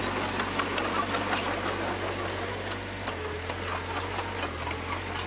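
Heavy diesel engine of earthmoving machinery running steadily, its note shifting a little lower about three seconds in, with scattered metallic clicks over it.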